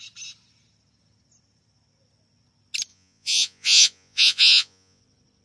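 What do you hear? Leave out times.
Black francolin calling.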